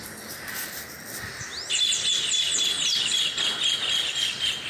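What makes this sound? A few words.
bird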